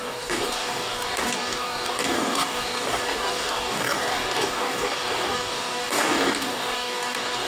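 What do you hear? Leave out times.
Metal ladles and a spatula stirring broth and rice cakes in a large aluminium pan.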